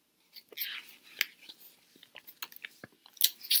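Glossy magazine pages being handled and turned: scattered soft crinkles and small clicks of paper, with one sharper snap about one and a half seconds in and a quicker run of small clicks near the end.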